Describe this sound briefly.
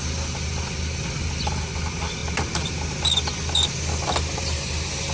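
A screwdriver tightening the screw of a hose clamp on a car's air-intake duct, giving scattered small clicks and scrapes of metal on metal, over a steady low hum.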